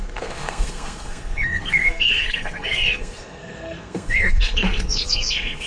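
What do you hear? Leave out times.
Small birds chirping in short bouts of quick, high notes, repeated several times. Between them come a few brief scratches, fitting a hand brush sweeping dry leaves across stone tiles.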